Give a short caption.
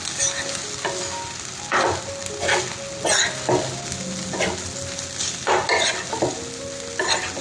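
Fried rice stir-frying in a nonstick pan: a spatula scraping and tossing the rice in irregular strokes over a steady sizzle.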